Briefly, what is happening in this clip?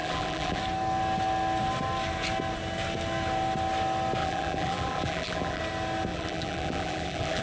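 Concrete boom pump truck running steadily while pumping concrete.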